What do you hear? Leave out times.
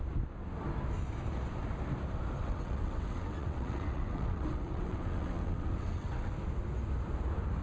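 Railroad tank cars of a slow freight train rolling past, a steady rumble and clatter of steel wheels on the rails.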